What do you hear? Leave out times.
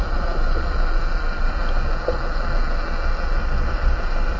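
Underwater ambience from a camera held just below the sea surface.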